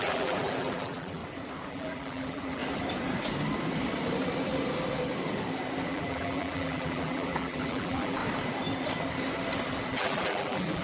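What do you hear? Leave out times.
Filter press machinery running with a steady hum and a faint high whine, broken by a few sharp knocks spread through.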